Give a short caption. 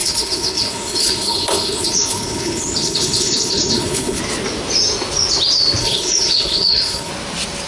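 Birds singing in the background in several short bouts of quick high chirps. A few sharp clicks of hand tools on metal are heard.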